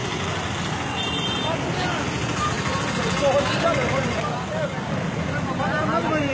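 Steady street traffic noise with people's voices talking in the background, louder around the middle and again near the end.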